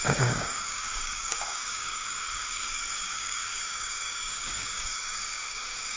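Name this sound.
hiss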